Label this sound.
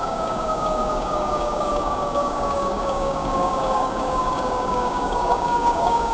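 siren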